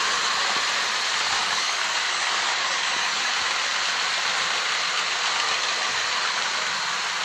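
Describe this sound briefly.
Model Blue Train running on the layout, hauled by two blue electric locomotives: a steady whirr of small motors and wheels on track, with a low hum.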